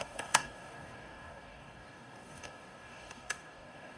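A few light, sharp clicks of tarot cards being handled, a quick cluster in the first half second and a single one about three and a half seconds in, over quiet room tone.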